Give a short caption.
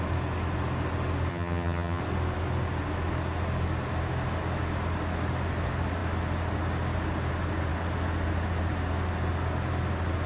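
Trolleybus running as it moves slowly, a loud, steady low drone that holds without change.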